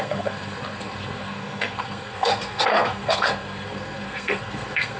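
A few short clinks and knocks of kitchen containers and utensils being handled, the loudest about three seconds in.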